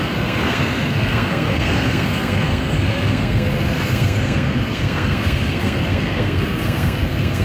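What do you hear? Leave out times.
Diesel-hauled BNSF double-stack intermodal train passing.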